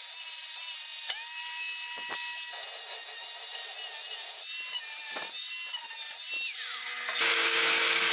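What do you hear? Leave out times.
Angle grinder with a sanding disc abrading old varnish off sheet steel.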